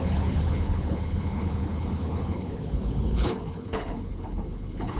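A heavy machine's engine running steadily, with several sharp knocks or clanks about three and a half, four and five seconds in.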